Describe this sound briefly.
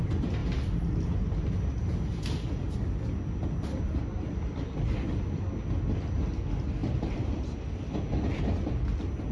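An R46 New York City subway car running along the track, heard from on board: a steady low rumble with a few sharp clacks over the rails and a faint high whine.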